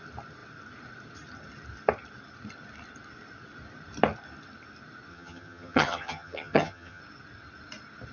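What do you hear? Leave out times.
A utensil pressing and mashing apple pieces and raisins in a stainless steel pot of simmering water: scattered short knocks and splashes, about seven of them, over a faint steady high-pitched hum.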